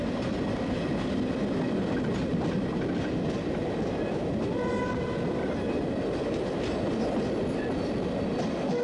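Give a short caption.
Train running on the rails, heard from the window of a moving Cravens coach: steady wheel and running noise throughout.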